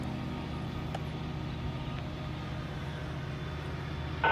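A steady low engine hum, an engine running evenly at idle.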